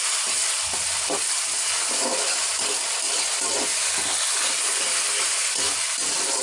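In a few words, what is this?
frying food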